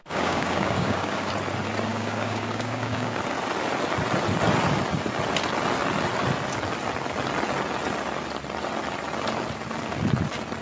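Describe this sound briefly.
Steady rain falling, a dense even hiss of drops.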